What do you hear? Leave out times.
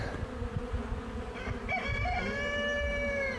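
A steady buzz of many honeybees flying at a hive entrance, unusually heavy flight activity that the beekeeper wonders is stir-craziness after being kept in by monsoon rain.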